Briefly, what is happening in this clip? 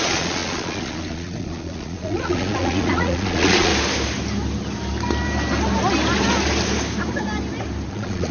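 Sea water sloshing and splashing close to the camera in several swells, over a steady low hum, with faint voices of people in the water.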